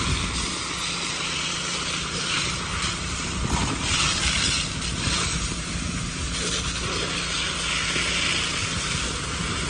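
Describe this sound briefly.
A truck engine runs steadily under the hiss of a fire hose spraying water.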